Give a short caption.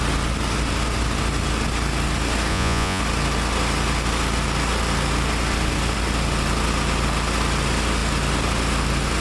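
Engines of a trailer-mounted pressure washer and wastewater recovery vacuum running steadily.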